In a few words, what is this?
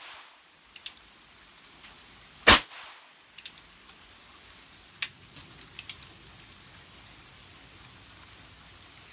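revolver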